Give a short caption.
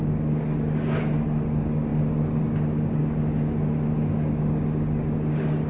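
Steady low mechanical hum from a machine running in the room.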